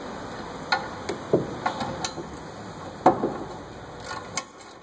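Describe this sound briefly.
Socket ratchet clicking on bolts at a car's rear brake caliper, with scattered sharp metal clinks and knocks from the wrenches.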